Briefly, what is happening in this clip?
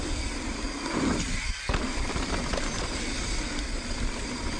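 Mountain bike ridden fast down a dirt jump trail, heard from a GoPro: steady rumbling wind noise on the microphone mixed with tyre noise on dirt and drivetrain rattle. The high hiss briefly drops out a few times.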